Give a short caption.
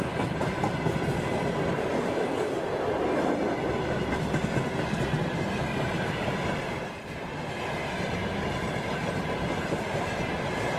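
Loaded freight train rolling past close by behind a VL10U electric locomotive: a steady rumble of wagon wheels on rail with continual clickety-clack over the rail joints.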